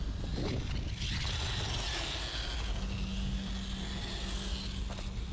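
Losi Mini LMT 1/18-scale RC monster truck driving on skate-park concrete. Its 380-size 25-turn electric motor and drivetrain set up a high whine with tyre noise about a second in, lasting until near the end. A low rumble of wind on the microphone runs under it.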